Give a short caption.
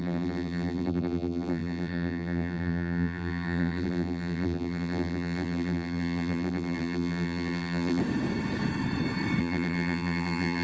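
Sany STG190C-8S motor grader's diesel engine running steadily under load while the blade works gravel.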